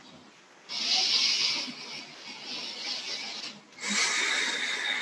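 A woman taking two long, deep breaths through the nose, close to the microphone: one begins about a second in, the next about four seconds in. The second breath has a faint whistle in it.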